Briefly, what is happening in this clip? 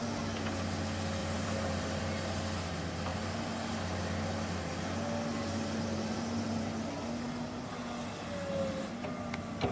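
Hydraulic excavator's diesel engine running under working load, its pitch wavering slightly as it works.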